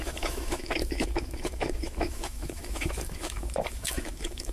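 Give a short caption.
Close-miked person biting into and chewing a lettuce-wrapped burger.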